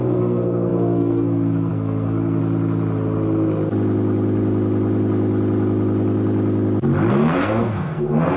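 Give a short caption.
BMW E60 M5's 5.0-litre S85 V10 running through a straight-through exhaust with gutted primary cats and the secondary cats, resonator and mufflers deleted. It comes on suddenly and settles into a steady idle.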